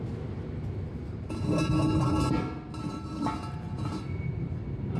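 A loud burst of metallic clanking and ringing, with a couple of smaller clinks after it, over a steady low rumble.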